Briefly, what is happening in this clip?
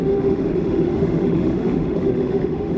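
Cabin noise of a Boeing 737-500 taxiing, its CFM56-3 engines at low taxi power: a steady, even rumble with a faint hum, with no spool-up.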